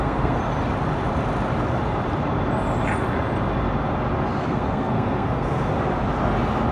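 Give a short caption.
Steady rumble and hiss of distant heavy construction machinery working in a dam excavation pit.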